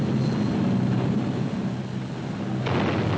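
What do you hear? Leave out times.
Propeller aircraft engines droning steadily.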